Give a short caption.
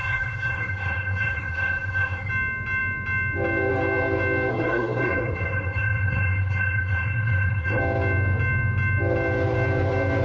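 A double-stack intermodal freight train rumbles and rattles past a grade crossing, with the crossing bell ringing.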